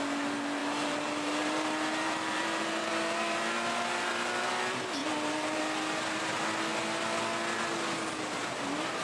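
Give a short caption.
Porsche Cayman race car's flat-six engine heard from inside the cockpit, running hard at high revs on a fast lap over loud wind and road noise.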